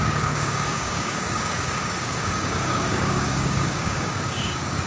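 Steady low rumble of passing road traffic with a faint held whine.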